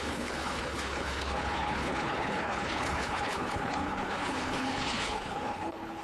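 City street traffic: vehicle engines running with a steady low rumble and passing traffic noise, with a steady high-pitched tone through the last few seconds.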